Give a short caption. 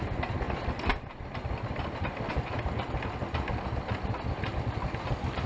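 Vintage stationary engines running steadily, with a dense, even run of exhaust beats. The sound breaks off and changes abruptly several times.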